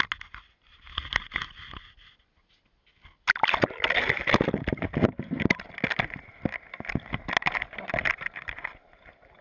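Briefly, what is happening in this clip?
A GoPro in its waterproof housing going down an ice-fishing hole.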